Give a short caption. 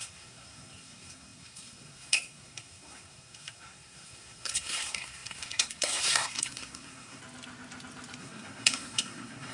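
A metal ladle stirring soup in an aluminium pot.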